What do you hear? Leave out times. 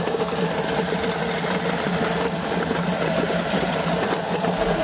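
Electric chestnut peeling machine running steadily, peeling a batch of chestnuts: a constant motor hum under a dense, gritty rasp of chestnuts tumbling in the drum as their skins are scraped off.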